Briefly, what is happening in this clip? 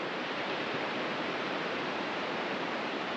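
Ocean surf washing on a beach: a steady, even rush of water with no single wave standing out.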